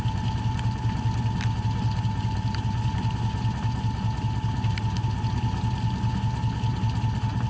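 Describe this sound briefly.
Shacklock (Fisher & Paykel) Gentle Annie top-loading washing machine running steadily, heard from inside its tub while it spins: a loud, constant low motor hum with a steady whine above it. A few faint ticks come through now and then.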